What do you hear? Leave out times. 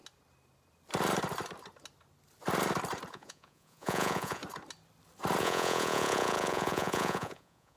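Homelite XP1000 chainsaw being pull-started on its first start after a carburettor conversion to a Tillotson 324 clone: six short bursts of cranking and sputtering, one per pull.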